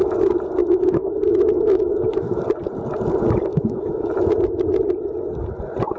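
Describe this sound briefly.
Underwater sound picked up by a camera below the surface.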